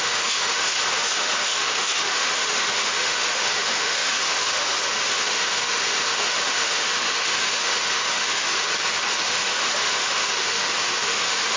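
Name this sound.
frying food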